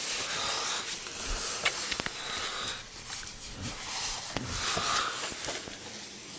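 A person breathing, with a breath coming every couple of seconds, against rustling and a few sharp clicks.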